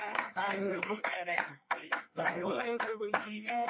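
Several people clapping their hands in a steady rhythm, about three claps a second, while a man's voice sings or chants along, with a short break about two seconds in.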